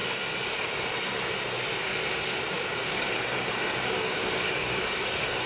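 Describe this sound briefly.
AgustaWestland AW139 helicopter on the ground with its twin turboshaft engines and rotor running: a steady turbine whine over the rotor's noise, held at ground running for a hot load.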